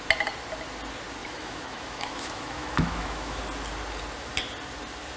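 Light clicks and knocks of glassware being handled: test tubes and a small cup clinking and being set down, with one louder knock about three seconds in.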